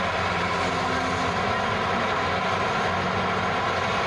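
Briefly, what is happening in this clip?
Caterpillar 375 excavator's diesel engine running steadily under load as it digs and swings to load a dump truck.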